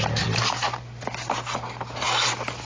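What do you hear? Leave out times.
Packaging being handled: a plastic insert tray and cardboard box give a scatter of small clicks and knocks.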